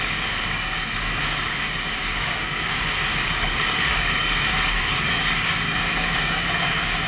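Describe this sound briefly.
Vespa PX200's two-stroke single-cylinder engine running steadily at road speed, mixed with wind noise on the microphone.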